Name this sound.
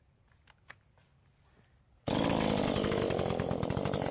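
chainsaw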